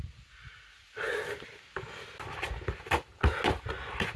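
Heavy breathing of a tired freestyle footballer, followed in the second half by a run of dull thumps and taps from the football and his feet on the paving, several about half a second apart.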